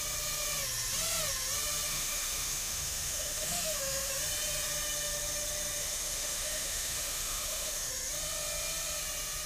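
Small FPV racing quadcopter with 2205 2350KV brushless motors and DAL four-blade props hovering: a steady, really quiet whine whose pitch rises and dips briefly a few times as the throttle is nudged.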